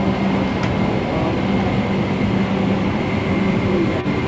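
Steady air-conditioning hum inside a parked Boeing 777-300ER's cabin, with a constant low drone and a faint high whine.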